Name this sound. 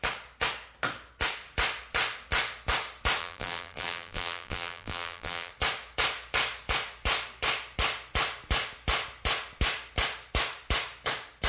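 hammer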